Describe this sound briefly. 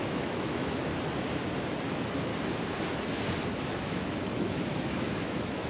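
Pacific Ocean surf breaking and washing over rocks at the foot of a seawall: a steady rushing wash.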